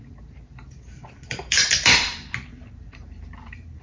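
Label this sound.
cutlery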